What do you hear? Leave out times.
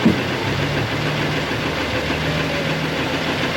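Car engine idling steadily under the hiss of an old soundtrack.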